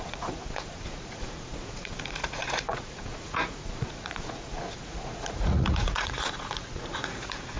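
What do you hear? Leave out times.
Foil booster-pack wrapper crinkling and tearing, with the crackle and click of trading cards being handled, in short irregular bursts.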